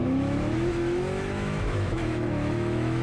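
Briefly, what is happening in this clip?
2010 Camaro SS's 6.2-litre LS3 V8 accelerating through the gears in the cabin.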